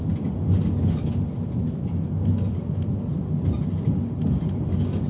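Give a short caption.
Van Hool NewA360 city bus cruising at road speed, heard from inside the passenger cabin: a steady low drone of engine and tyres, with scattered light clicks and rattles.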